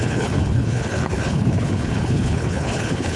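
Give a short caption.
Steady rumble of wind on the microphone and road noise from a vehicle travelling along the bridge road.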